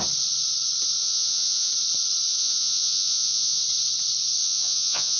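Cicadas buzzing in a loud, steady, high-pitched chorus, with a few faint clicks.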